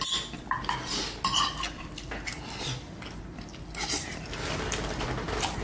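Metal cutlery clinking and scraping on ceramic plates during a meal, with chewing in between; the sharpest clink comes just under half a second in.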